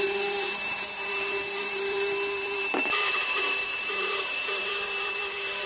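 DeWalt plunge track saw running steadily on its guide rail as it trims the edge of a glued pallet-wood panel, heard as a faint even hum. A single sharp click comes about two and a half seconds in.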